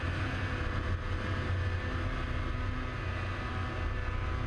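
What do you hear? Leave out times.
Ski-Doo snowmobile running steadily at speed across snow.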